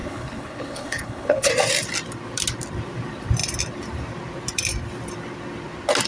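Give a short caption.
Steel spoon clinking and scraping against a steel plate of poha.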